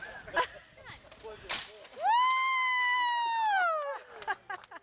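Two sharp knocks about a second apart, softballs striking at a dunk tank, followed by a loud, long, high-pitched yell from a person, held for about two seconds and falling in pitch at the end.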